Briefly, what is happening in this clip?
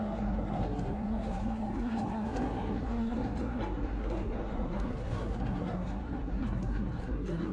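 Rally car engine heard from inside the cabin, running steadily under way; its note rises a little, eases back.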